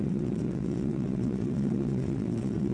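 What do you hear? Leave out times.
Boeing 737-800's CFM56-7B jet engines and airflow heard from inside the cabin during takeoff and initial climb: a loud, steady low rush that holds at one level.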